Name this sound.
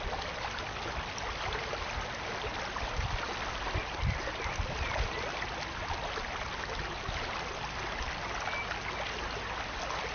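stream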